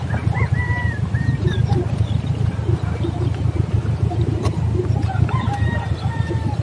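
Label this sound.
rooster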